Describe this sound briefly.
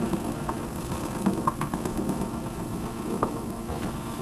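Royal Enfield Classic 500's single-cylinder engine idling with a steady, even beat.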